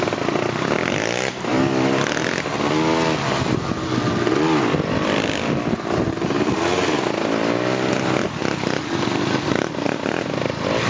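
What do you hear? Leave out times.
ATV (four-wheeler) engine running under constantly changing throttle, its pitch rising and falling over and over, with scattered rattles and knocks from the machine over rough ground.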